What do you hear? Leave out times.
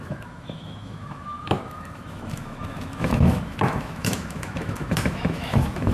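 Hands pressing and smoothing a sheet of birch bark, with dry rustling and crackling and a few sharp knocks.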